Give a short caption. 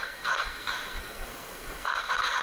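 Airsoft gunfire in an indoor arena.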